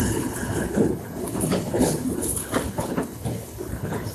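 Korail Line 1 resistance-controlled electric train running on the rails: a steady low rumble with scattered clicks from the wheels.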